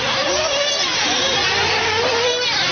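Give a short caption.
Several nitro RC truggy engines buzzing around a dirt track, their pitch rising and falling as the cars accelerate and brake.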